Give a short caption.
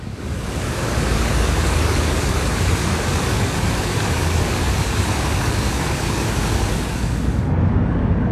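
Steady rushing of water from a small waterfall spilling into a pond.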